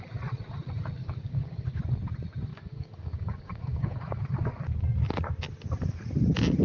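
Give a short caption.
Low, uneven rumble of a vehicle driving along a forest road.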